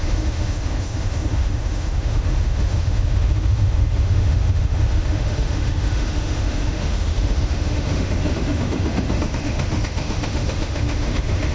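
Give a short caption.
Double-stack intermodal container train's well cars rolling steadily past: steel wheels running on the rails, a continuous low noise that stays even throughout.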